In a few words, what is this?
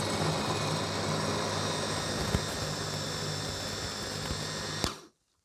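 food chopper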